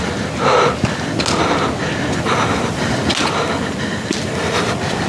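A short breathy sniff about half a second in, then a few sharp clicks, the loudest near the middle.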